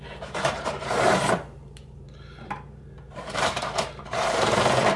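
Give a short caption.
Dry oven-ready lasagna noodles being handled and laid into a baking dish, making two bursts of stiff rustling and scraping.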